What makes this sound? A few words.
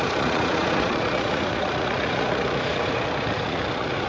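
car engine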